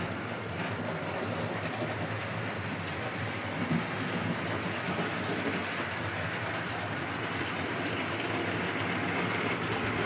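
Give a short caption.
Model trains running on a model railway layout: a steady rattle of metal wheels over the track.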